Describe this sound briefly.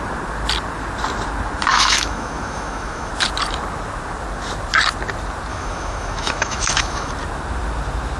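Scattered, irregular crunches and clicks over a faint low background.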